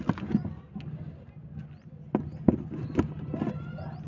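Scattered sharp clicks and knocks as WS2811 pixel LED bulbs on their wire string are handled and pushed into holes in a cardboard board, over a steady low hum.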